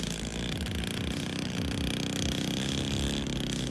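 Engine of a 40% scale L4 Grasshopper radio-controlled model plane running steadily as the plane taxis on the ground.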